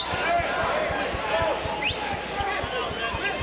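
Arena crowd chatter during a stoppage in a basketball game, with a basketball bouncing on the hardwood floor.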